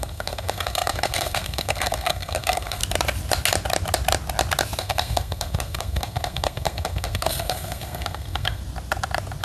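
Close-miked clicking of a Nintendo Switch Pro Controller's buttons and tapping on its plastic shell, a fast, irregular run of clicks like typing.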